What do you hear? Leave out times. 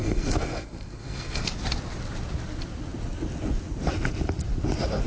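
Wind buffeting the microphone in a steady low rumble, with a scattering of light clicks and knocks from handling the baitcasting rod and reel in the boat.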